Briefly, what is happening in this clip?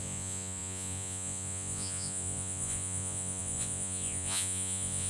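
Steady high-pitched insect chorus, slightly pulsing, over a low rumble, broken by two sharp clicks.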